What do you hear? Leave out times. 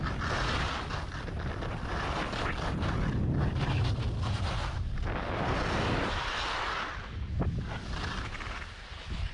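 Wind buffeting the microphone of an action camera at skiing speed, mixed with the rush and scrape of skis carving over groomed snow.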